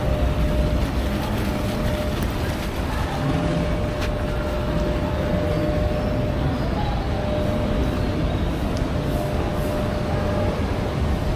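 Steady background noise, a low rumble with a hiss above it and a faint steady hum, with no distinct event standing out.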